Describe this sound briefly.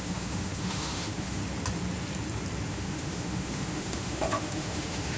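Thin-cut carrot strips sizzling steadily in hot oil in a frying pan, being fried to soften, with a few light clicks of a metal slotted spoon stirring them.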